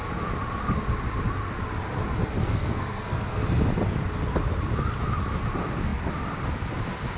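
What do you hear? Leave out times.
Electric scooter ridden at speed: wind rushes over the microphone over a rumble from the tyres on the road.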